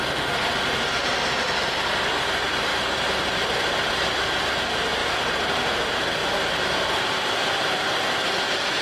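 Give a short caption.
Steady machinery noise: a constant mechanical hum with several fixed tones over a broad noise.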